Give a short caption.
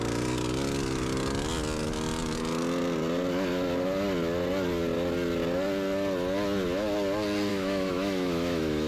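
Tuned Balkan 50 two-stroke 50cc moped engine racing, heard from on board: revving hard with its pitch rising and falling between throttle changes.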